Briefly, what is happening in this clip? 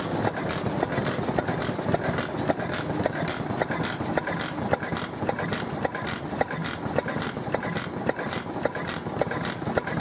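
Petter Patent oil engine, a single-cylinder horizontal stationary engine, running at a steady speed with an even, regular beat of sharp knocks.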